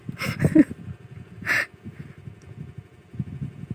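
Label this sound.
cat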